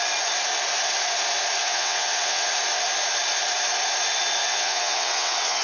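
Portable metal-cutting band saw, mounted upright as a small vertical band saw, running steadily as it cuts through 3/8-inch aluminum plate. The cut is slow because the blade is a coarse, worn steel-cutting blade running too slow for aluminum. Near the end a high whine begins to drop in pitch.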